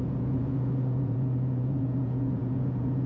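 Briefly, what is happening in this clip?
Cabin sound of a BAe Jetstream 41's Garrett TPE331 turboprops running at a steady power setting.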